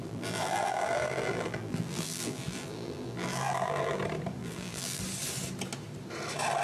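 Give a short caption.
Drawing strokes on paper.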